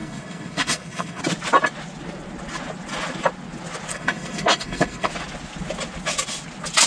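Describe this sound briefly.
Power drill driving construction screws into pine lumber: three loud steady runs.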